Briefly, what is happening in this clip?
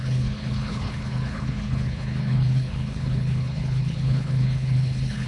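A steady low mechanical hum, like a motor running, that keeps wavering in strength.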